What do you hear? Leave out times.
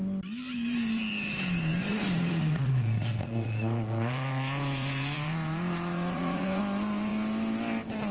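Rally cars' engines revving hard, the pitch climbing and dropping again and again with gear changes and lifts off the throttle as the cars pass.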